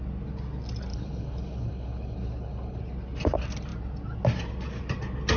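A few sharp clicks from a wire bird cage being knocked and handled, two close together about halfway through and two more singly after, over a steady low hum.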